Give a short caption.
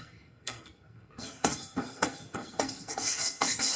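A perforated steel spatula scraping and clinking against a stainless steel kadai as it stirs sesame seeds being dry-roasted.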